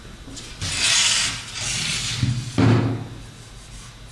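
Wooden chapel frame dragged across a tabletop in two scraping strokes, then set down with a sharp wooden knock about two and a half seconds in.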